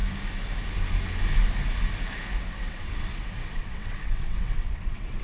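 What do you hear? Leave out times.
Motocross dirt bike engine ridden hard on a trail, its revs climbing and dropping again and again with the throttle and gear changes, heard from a helmet-mounted camera with a heavy low rumble of wind and road noise.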